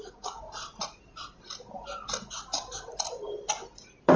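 Tailor's scissors snipping through cloth in about ten short cuts that come faster toward the end. Near the end comes a louder clatter.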